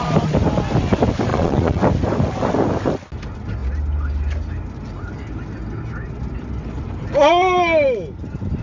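A red Ferrari ploughing through shallow floodwater, water rushing and spraying, with excited voices over it. After a cut there is a low, steady engine and road hum inside a moving car, broken about seven seconds in by a loud, drawn-out shout.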